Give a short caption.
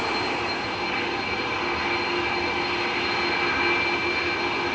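Jet airliner engines running steadily: a broad rush with a steady whine of several tones on top.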